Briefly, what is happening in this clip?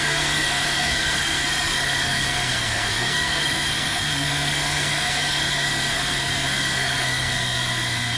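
Formula Ford race car's four-cylinder engine running, heard from the cockpit.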